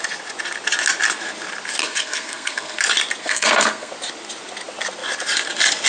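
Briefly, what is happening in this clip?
Small hard-plastic clicks and taps as hands handle the yellow plastic capsule of a Kinder Surprise egg and its tiny toy parts.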